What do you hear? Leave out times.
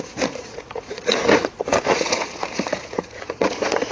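Irregular rustling, scuffing and light knocks of gear being handled.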